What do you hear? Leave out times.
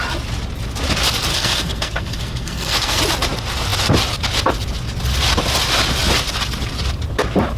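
Clear plastic film rustling and crinkling as it is handled and pulled off the machine heads, with a few sharp taps.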